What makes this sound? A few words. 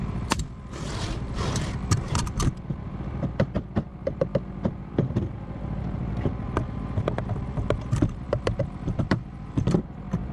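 hammer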